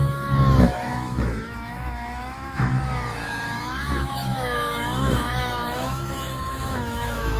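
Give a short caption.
Goblin RAW700 nitro RC helicopter in aerobatic flight: its nitro engine and rotors running hard, the engine note rising and falling continually as the manoeuvres load and unload the rotor.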